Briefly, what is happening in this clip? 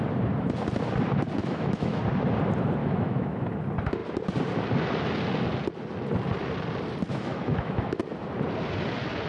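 Aerial firework shells bursting in quick succession: many sharp bangs over a continuous rolling rumble.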